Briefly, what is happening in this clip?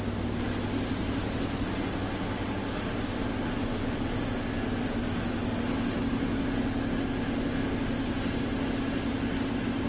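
Rotary rack ovens running mid-bake, their hot-air circulation fans giving a steady drone with a low hum.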